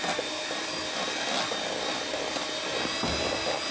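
Electric hand mixer running steadily, its beaters whipping cream in a metal bowl, with a few clicks of the beaters against the bowl and a duller knock about three seconds in. The cream is being churned to the point of breaking into butter.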